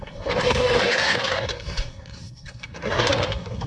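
Steel floor jack rolled across a concrete driveway on its caster wheels, a rolling noise in two pushes with a steady whine running through it.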